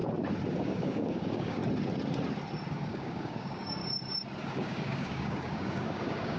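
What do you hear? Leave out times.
Road traffic noise heard from a bicycle moving along a city street.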